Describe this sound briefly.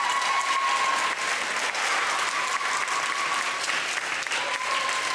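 An audience applauding steadily, with a long held cheer over the clapping.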